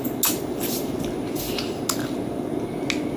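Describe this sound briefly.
Plastic snack wrapper crinkling and being torn open: a handful of short, sharp crackles.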